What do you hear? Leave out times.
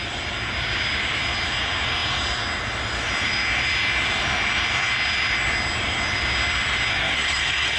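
Airliner engines running.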